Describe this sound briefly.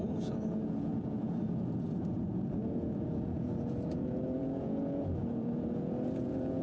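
BMW M240i's B58 turbocharged straight-six heard from inside the cabin under way, its revs climbing and dropping several times as the car accelerates and eases off.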